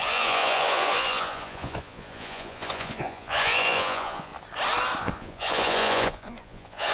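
Makita MUC101D 18V cordless handheld pruning chainsaw running in about five short bursts, the longest first, its electric motor whining as the chain cuts through branches.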